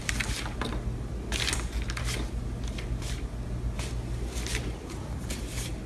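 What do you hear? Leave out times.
A paintbrush and small hands rubbing and dabbing on a sheet of paper: short, irregular scratchy rustles.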